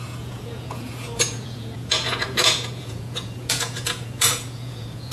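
Hand ratchet clicking in short, irregular spells of sharp metallic ticks as the engine mount bolt holding a radiator guard brace is run down.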